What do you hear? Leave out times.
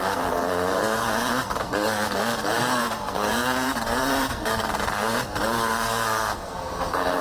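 Dirt bike engine heard from the rider's helmet camera, revving up and down as it is ridden over a rough dirt trail, with knocks and clatter from the bumps.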